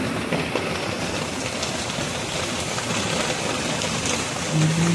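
Heavy rain falling steadily, an even hiss of drops on leaves and tiled roofs.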